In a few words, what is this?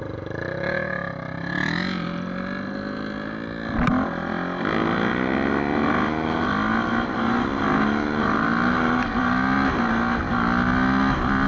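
dirt bike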